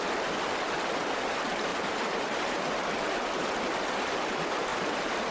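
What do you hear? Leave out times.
Fast-flowing water rushing steadily over rocks, an even, unbroken rush of a river in rapids.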